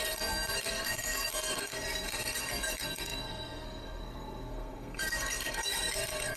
Sound effects > Objects / House appliances
BELLHand-Blue Snowball Microphone, CU Chinese Health Balls, Ringing Nicholas Judy TDC
Chinese health balls ringing.
baoding, Blue-Snowball, meditation, Blue-brand, baoding-balls, chinese-health-balls, balls, exercise, health, chinese